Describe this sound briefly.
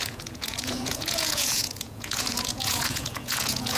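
Plastic snack packaging crinkling and tearing as it is pulled open by hand, in irregular crackles.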